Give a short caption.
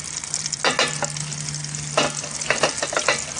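Coated pork chop deep-frying in hot peanut oil in an aluminium mess tin: a steady fine sizzle and crackle.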